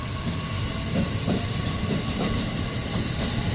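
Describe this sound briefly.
JR East E501 series ten-car electric train accelerating away past the track side, its motors whining in gliding tones over a steady rumble.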